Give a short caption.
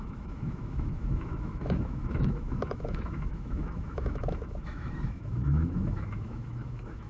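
UAZ 2206 van's engine running at low speed on a rough dirt track, heard from inside the cab, with the body and loose fittings rattling and knocking over the bumps.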